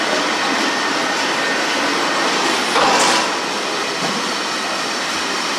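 Steady background noise of a factory floor. About three seconds in, a short, louder hiss fades out over half a second.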